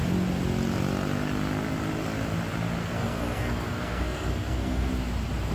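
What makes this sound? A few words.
vehicle engine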